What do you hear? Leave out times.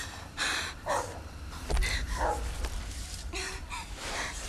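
A young woman's ragged, gasping breaths with short pained moans.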